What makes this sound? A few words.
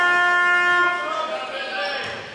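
scoreboard horn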